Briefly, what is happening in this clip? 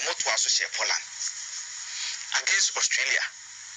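Only speech: a voice talking in short phrases with pauses, thin and lacking bass like an FM radio broadcast, with a steady hiss between phrases.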